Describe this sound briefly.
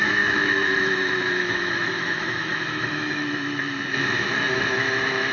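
Sport motorcycle engine running under way, its pitch falling and rising with throttle and gear changes.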